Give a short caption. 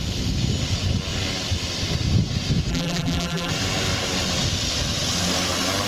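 Giant-scale RC P-51D Mustang's 24x8 two-blade propeller, driven by an electric brushless motor with no sound generator, whirring as the model taxis on grass.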